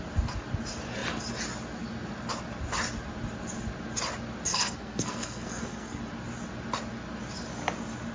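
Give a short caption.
A fork stirring crumbly pie crust dough in a stainless steel mixing bowl, its tines scraping and rubbing against the metal in irregular strokes as water is worked into the flour and lard.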